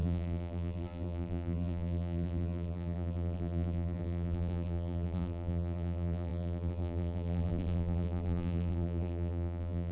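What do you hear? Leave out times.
Steady low rumble of a vehicle driving along a rough country road, heard from inside the cabin: engine and tyre noise.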